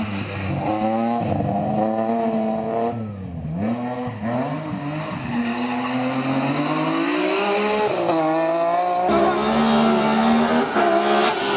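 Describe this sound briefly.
BMW E36 race car's engine at full throttle, its pitch repeatedly climbing and dropping back as it shifts up and lifts off between corners, with tyres squealing as the car slides.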